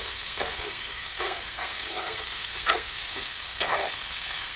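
Rice vermicelli and cubes of pig's blood being stir-fried with chopsticks in a hot nonstick pan: a steady sizzle with irregular stirring strokes as the noodles are tossed, two of them louder near the end.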